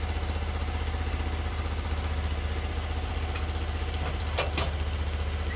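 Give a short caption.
Norwood HD36 portable bandsaw mill's gas engine running steadily at idle, with a few sharp knocks as the log is set on the bed.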